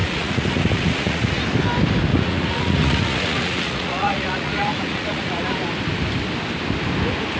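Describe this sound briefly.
Sea surf breaking on a rocky shore.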